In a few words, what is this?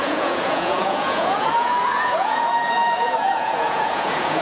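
cheering spectators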